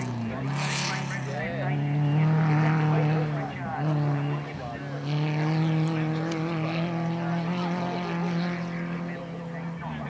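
Super 1650 class off-road race buggy's engine running hard as it drives past. The pitch dips briefly right at the start and again around three and a half to four and a half seconds in, with a lift or gear change, and otherwise holds a steady high note.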